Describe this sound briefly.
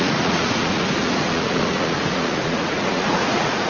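Heavy surf breaking on the shore: a steady rush of waves that rises and falls in three long surges.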